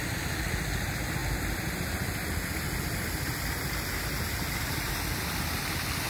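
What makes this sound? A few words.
traffic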